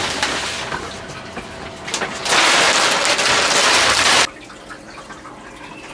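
Plastic sheet rustling and crinkling as it is pulled off a glued-up veneer tabletop. A loud burst at the start fades away, and a second one about two and a half seconds in cuts off suddenly, leaving faint room tone.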